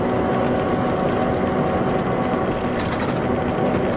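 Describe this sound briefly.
Detroit Diesel Series 60 straight-six diesel engine of an MCI D4500 coach running steadily, a constant drone with several steady whining tones that hold their pitch.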